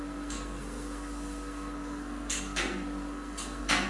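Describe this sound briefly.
Push-fit water-cooling hose connector of a YAG laser handpiece being plugged in: a few plastic clicks and knocks.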